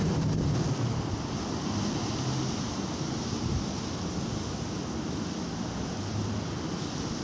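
Steady rush of a rough sea breaking against the pier, mixed with wind rumbling on the microphone.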